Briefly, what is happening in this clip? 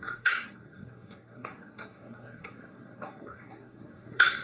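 A metal spoon stirring brown sugar and cinnamon in a white bowl, clinking and scraping against the bowl at irregular moments, with three louder clinks.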